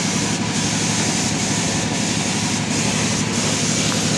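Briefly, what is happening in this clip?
Steady machinery noise: a motor or engine running continuously, a constant low hum under an even hiss.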